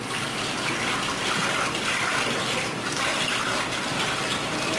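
Water running from a kitchen tap into a sink while dishes are washed by hand, a steady rush with small changes as the water hits the dishes.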